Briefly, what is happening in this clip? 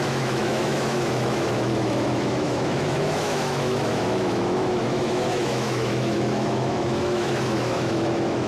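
A pack of dirt late model race cars running at speed around the oval.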